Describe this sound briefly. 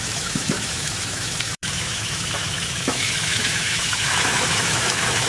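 Rice being rinsed by hand in water in a large metal basin.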